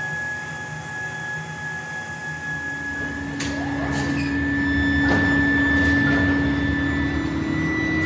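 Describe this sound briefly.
Workshop machinery running.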